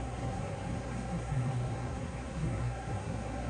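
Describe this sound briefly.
1995 Mori Seiki ZL-35MC CNC lathe running: a steady machine hum with a low rumble and several steady whining tones.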